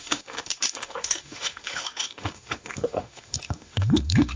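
Close-miked wet chewing and mouth clicks of someone eating gizzard shad. Near the end comes a run of low sounds rising in pitch, about three a second.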